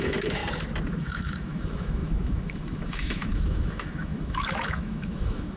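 A few brief, soft water splashes from a hooked fish swirling at the lake surface, over a low steady rumble.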